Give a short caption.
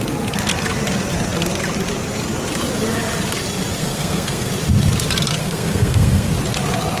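LEGO Great Ball Contraption modules running: small plastic balls and LEGO parts clattering and clicking irregularly over a steady mechanical hum.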